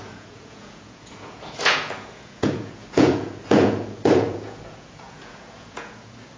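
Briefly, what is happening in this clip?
Sharp taps on a hard surface, single strikes each ringing briefly, at uneven intervals.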